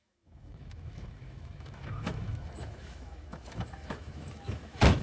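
A car engine running low and steady, with clicks and knocks as the driver's door is opened, then one loud thud of a car door shutting about five seconds in.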